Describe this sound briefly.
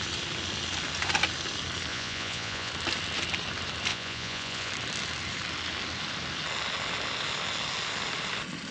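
A thin venison burger patty sizzling steadily as it fries in a frying pan.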